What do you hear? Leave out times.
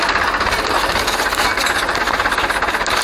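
Ursus C-360 tractor's three-cylinder diesel engine idling with a steady, rapid knock.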